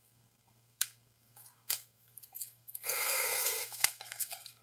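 Small clear plastic bag crinkling as it is picked up and handled, a rustle lasting about a second around three seconds in, with a few light taps and clicks before and after.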